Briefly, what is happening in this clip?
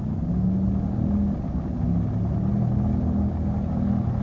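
Steady low rumble of city traffic.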